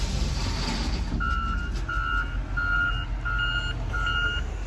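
A John Deere 544K wheel loader's reverse alarm beeps five times, about one beep every three-quarters of a second, as the loader backs away, over a low engine rumble. It is heard from inside a pickup cab.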